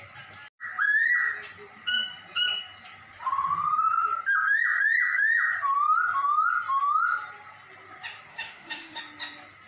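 Poksay Hongkong, a laughingthrush, mimicking a cat: runs of short sliding meow-like notes, several in quick succession, mixed with high thin chirps. A longer rising note comes near the end.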